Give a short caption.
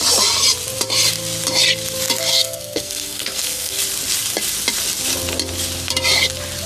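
Chopped ridge gourd peel sizzling in hot oil in an iron karahi while a metal spatula stirs and scrapes it around the pan in quick strokes.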